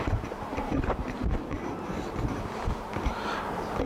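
Handling noise from a gooseneck podium microphone being bent and adjusted by hand, heard through the PA as irregular knocks and rubbing, over a steady low electrical buzz.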